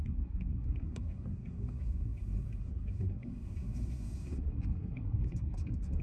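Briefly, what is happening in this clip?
Steady low rumble of a car's engine and tyres on a snow-covered road, heard inside the cabin.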